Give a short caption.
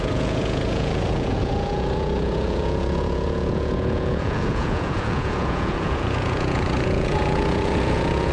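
Go-kart engine running under load.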